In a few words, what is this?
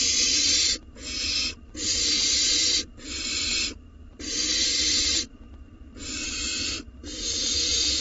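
barn owl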